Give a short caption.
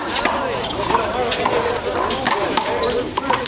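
A big rubber handball is slapped by hands and smacks off concrete walls and floor in a rally, a quick irregular series of sharp smacks, with voices talking in the background throughout.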